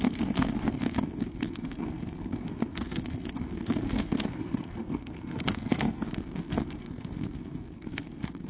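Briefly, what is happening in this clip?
Loud rumble and buffeting on a moving camera's microphone, with frequent sharp knocks and rattles throughout.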